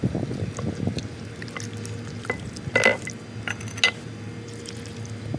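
Hands rubbing oil over raw chicken skin, making soft wet squishing sounds. The chicken is turned over with a wet slap about two and a half seconds in, and a single sharp clink follows about a second later.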